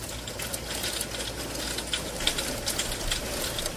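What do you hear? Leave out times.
Steady rain hitting a bedroom window, heard from inside the room as a dense, fine ticking of drops on the glass near the storm's heaviest rain, with a steady low hum underneath.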